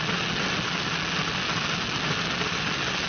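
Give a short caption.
Cessna 172N's four-cylinder Lycoming engine and propeller running steadily in flight, with heavy wind rush over an outside-mounted microphone. The sound holds even, with no change in power.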